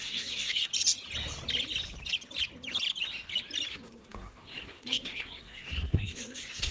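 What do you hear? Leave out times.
A flock of budgerigars chattering and warbling in busy, overlapping chirps.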